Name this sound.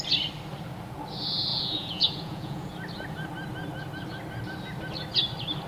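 songbird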